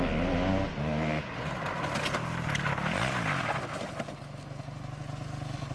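Racing go-kart's small engine revving up and down as the kart slides around cones with its rear tyres spinning, then holding a steadier note near the end.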